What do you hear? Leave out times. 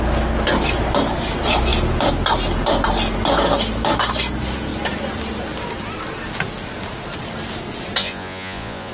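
Fried rice being stir-fried in a wok: a metal spatula clanks and scrapes against the wok while the food sizzles.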